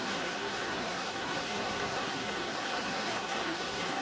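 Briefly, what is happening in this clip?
Colchester metal lathe taking a dry roughing cut on a steel bar with a carbide tool, run without coolant until the work smokes: a loud, steady cutting noise over the lathe's gear whine, with several steady tones.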